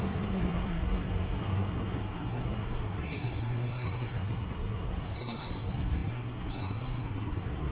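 Steady outdoor street ambience: a low rumble under an even hiss, with faint thin high-pitched tones coming and going from about three and a half seconds in.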